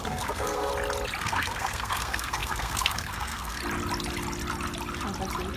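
Water trickling steadily from the spouts of a bamboo pipe into the stone basin of a Shinto shrine's purification fountain. A faint steady pitched hum comes in briefly about half a second in and again from about three and a half seconds in.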